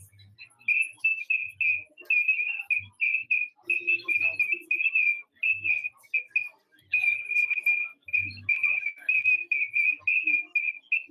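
Sound-system feedback squeal: a high, whistle-like tone held on one pitch that keeps cutting in and out, over faint murmuring voices.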